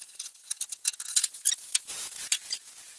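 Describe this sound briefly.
Small clicks, scrapes and rustling as gloved hands and small tools handle the VW Bus gear shifter parts while it is cleaned, greased and put back together.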